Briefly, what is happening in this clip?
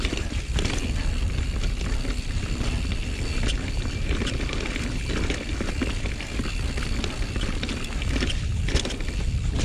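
Rocky Mountain Slayer full-suspension mountain bike running fast down a dirt trail: tyres rumbling over dirt and roots, and the bike rattling and clattering over many small bumps. A constant low rumble of wind on the helmet camera's microphone runs under it.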